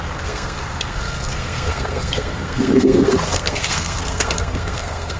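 Steady wind rumble on the microphone with faint water sounds and scattered small clicks, and a brief, louder muffled sound about three seconds in.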